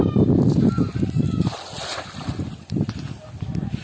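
Cast net thrown into a pond: a loud low rumble on the microphone as it is swung out, then its weighted rim hitting the water about two seconds in.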